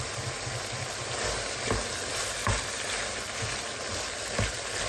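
Diced chicken sizzling as it fries in oil in a non-stick pan, stirred with a wooden spatula that knocks against the pan a few times.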